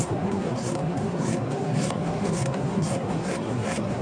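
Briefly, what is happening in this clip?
Fabric scissors cutting through denim: a faint, irregular series of short snips and crunches as the blades work along the jeans leg.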